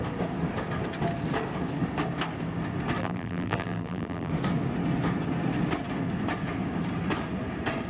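Passenger coaches of a heritage railway train rolling past close by: a steady low rumble from the running gear with repeated sharp clicks of the wheels passing over the rail joints.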